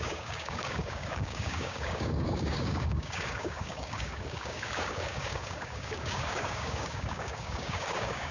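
Strong wind buffeting the microphone over choppy lake water, with waves slapping and splashing against the kayak's hull and spray coming off the bow. A heavier gust builds about two and a half seconds in and cuts off suddenly.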